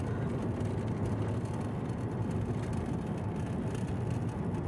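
Steady low rumble of a car's engine and tyres, heard from inside the cabin while driving on a snowy road.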